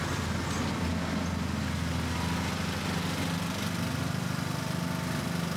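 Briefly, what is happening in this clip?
A John Deere riding lawn tractor's engine running steadily while it mows grass, its blades turning under the deck.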